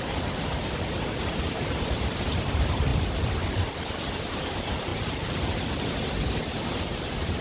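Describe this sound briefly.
Heavy monsoon-type downpour hissing steadily, with uneven low rumbling surges now and then.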